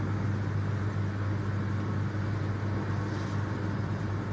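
Electric hair clippers buzzing steadily as they cut and taper the hair at the nape of the neck.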